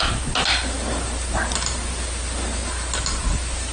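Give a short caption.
Computer mouse clicking: a handful of scattered sharp clicks, several in quick pairs, over a steady low hum.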